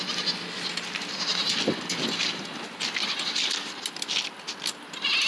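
Goats bleating: a short call about two seconds in and a louder, wavering bleat near the end, over scattered light clicks and taps.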